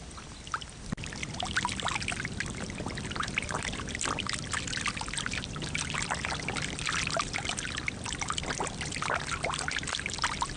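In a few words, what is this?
fish splashing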